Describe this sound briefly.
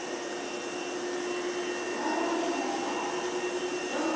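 Hankyu 5100 series electric train running along the platform.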